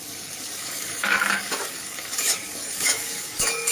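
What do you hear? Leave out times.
Chopped onion and tomato sizzling in hot oil and ghee in an aluminium karahi, with a spatula scraping and knocking against the pan many times as it is stirred.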